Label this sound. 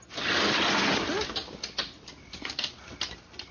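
door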